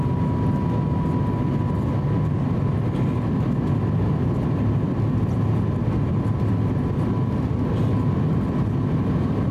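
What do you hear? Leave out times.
Cabin noise inside an Airbus A350-900 on final approach, heard from a window seat beside its wing-mounted Rolls-Royce Trent XWB turbofan.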